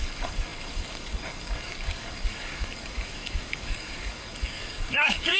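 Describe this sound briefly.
Mountain bike rolling down a dirt road, heard from the handlebars: a low, uneven rumble of tyres and wind on the microphone, with scattered light clicks and rattles from the bike and the gear strapped to the bars.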